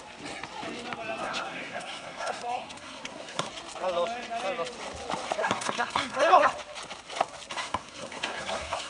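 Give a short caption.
Basketball players shouting and calling to one another during play on an outdoor court, with scattered knocks of the ball bouncing and shoes striking the pavement.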